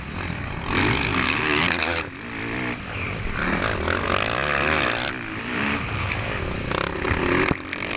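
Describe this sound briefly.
Motocross bike engine heard close up from on the bike, revving up and falling back again and again through the gears as it races over the dirt track.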